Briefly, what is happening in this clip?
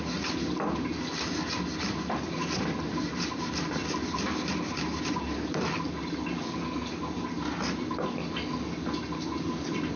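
Chef's knife slicing a grilled onion on a plastic chopping board.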